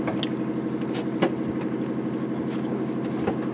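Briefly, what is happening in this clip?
A boat's engine running steadily with a fast even throb.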